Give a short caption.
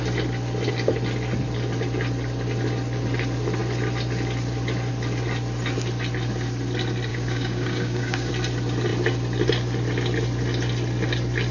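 Aquarium filter running: a steady trickle of water with a constant low hum, and a few faint clicks.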